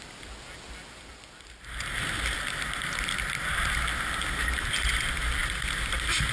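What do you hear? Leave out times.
Snowboard sliding fast over packed snow.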